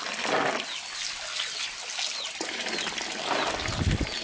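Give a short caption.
Water pouring from a bamboo pipe into an aluminium basin and splashing as hands scrub mussels in it, with a few low thumps.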